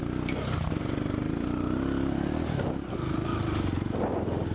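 Dirt bike engine running at low speed on a rough trail. The throttle opens and closes, so the engine note rises and falls a few times.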